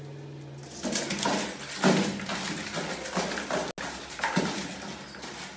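A rat dropping through the tipping cardboard lid into a plastic bucket trap, then scrabbling and knocking against the bucket's sides. The noise sets in about half a second in, is loudest a second later, and dies away near the end.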